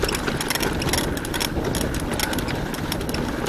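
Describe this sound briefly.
Mountain bike ridden over a stony gravel track: the tyres crunch over loose stones while the frame and handlebar-mounted camera rattle with every jolt.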